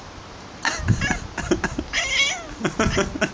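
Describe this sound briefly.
Domestic cat chattering and chirping in repeated short bursts of bleating, wavering calls, the excited chittering a cat makes while watching birds it cannot reach.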